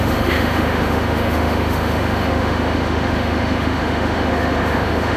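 BMW 520d's 2-litre diesel engine idling steadily, heard at the twin exhaust tailpipes.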